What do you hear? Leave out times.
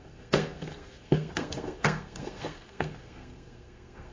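Laptop bottom cover being pressed down onto the chassis around its edges: a series of about seven irregular sharp clicks and knocks as the cover's clips snap into place and the panel taps against the frame.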